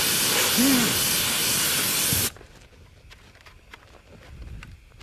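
Compressed air from an air-compressor hose blasting sand and dirt, a loud steady hiss that cuts off suddenly about two seconds in. After it come scattered light metallic clicks as the rifle's jammed action is worked by hand after a failure to extract.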